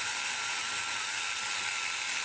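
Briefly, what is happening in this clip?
Die grinder with a long-shank bit running steadily while grinding inside the cast-iron exhaust port of a small-block Chevy cylinder head: a high, steady whine over a grinding hiss.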